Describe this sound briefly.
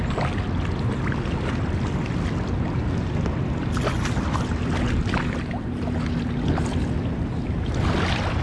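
Wind rumbling on the microphone over small waves lapping at a rocky shoreline, with scattered small clicks.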